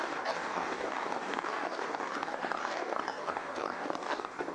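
Audience applauding: a steady crowd of many hands clapping.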